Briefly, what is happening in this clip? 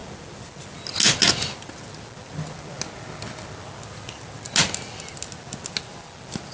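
Sporadic sharp clicks and scrapes from handling a small circuit board, wires and a soldering iron on a tabletop during soldering.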